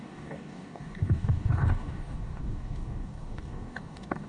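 Water moving around the camera, rumbling and churning for about a second, over a background of scattered sharp clicks, with one louder click near the end.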